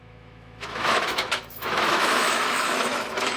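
Steel tie-down chain dragged and scraped across the tow truck's metal flatbed deck: a short scrape about half a second in, then a longer continuous scrape over the last two seconds, over a steady low engine hum.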